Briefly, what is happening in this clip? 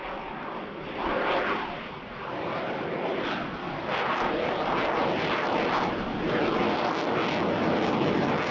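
F-22 Raptor fighter jet's twin Pratt & Whitney F119 turbofans roaring overhead.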